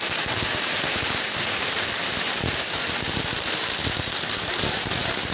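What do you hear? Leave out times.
Ground fountain fireworks spraying sparks: a steady hiss with dense crackling and scattered sharp pops.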